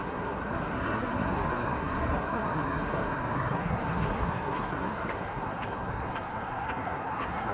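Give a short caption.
Steady wind noise on a bicycle-mounted camera's microphone at riding speed, mixed with the noise of car traffic passing close alongside.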